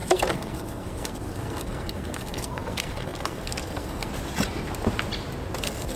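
Scattered light footsteps and the small clicks and knocks of thin sticks being handled and laid onto a pyramid of kindling.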